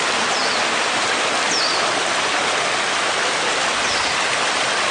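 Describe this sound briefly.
Shallow rocky stream running over and between stones, a steady even rush of water.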